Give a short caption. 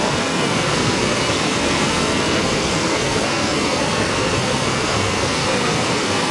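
Steady rushing roar of sea surf on a rocky shore, without break or change.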